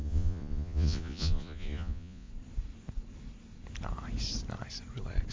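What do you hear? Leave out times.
A piece of soft fabric rubbed and brushed against the microphone, giving a low, muffled rubbing rumble.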